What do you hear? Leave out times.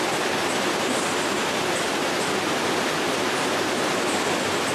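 River flowing close by, a steady, unbroken rush of water.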